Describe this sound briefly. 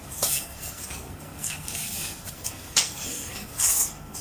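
Two people chewing pork ribs, with scattered wet smacks and mouth clicks over a low steady hum.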